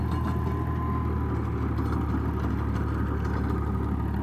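Diesel engine of a 1986 tractor running steadily under load while it drives a rotary tiller through its PTO, which the owner says has a gear problem. A thin whine sits above the engine note.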